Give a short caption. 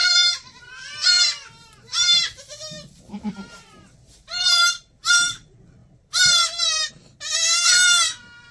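Newborn goat kids bleating: repeated high, wavering calls coming in a run.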